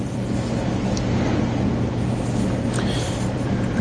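Graphite pencil drawing on paper, a faint scratching of the lead over a steady low hum in the room.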